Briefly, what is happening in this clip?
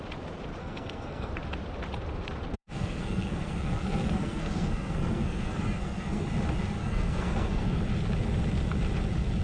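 Wind buffeting the microphone of a camera riding along on a gravel bike, a steady noise heaviest in the low end.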